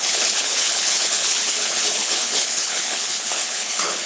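Spice masala paste sizzling in hot oil in a steel kadai, a steady hiss that grows louder about a quarter second in; the masala has been fried until the oil separates. A light knock of the spatula near the end.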